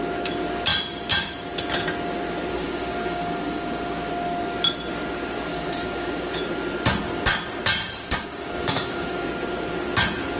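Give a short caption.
Hammer striking a handled punch into red-hot steel on an anvil, punching a hole through the box jaw of a pair of blacksmith tongs, in runs of several quick blows with pauses between. A steady hum runs underneath.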